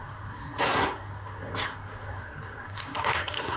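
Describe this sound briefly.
Soaked basmati rice being stirred with a spoon into boiling stock in a large pot: wet sloshing and a few sharp knocks of the spoon against the pot.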